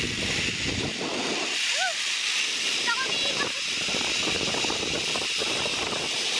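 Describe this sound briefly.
Zipline ride.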